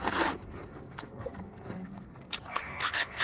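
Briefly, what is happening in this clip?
Slurping of rice noodles.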